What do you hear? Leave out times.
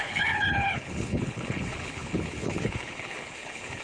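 A rooster crowing.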